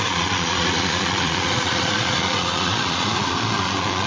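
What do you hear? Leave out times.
BIMO rice combine harvester's diesel engine running steadily as the machine crawls on its tracks through deep, sticky paddy mud, harvesting rain-flattened rice.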